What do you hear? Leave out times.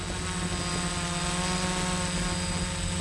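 DJI F550 hexacopter's electric motors and propellers buzzing in flight, picked up by its onboard camera: a steady pitched drone whose pitch wavers slightly as the throttle changes.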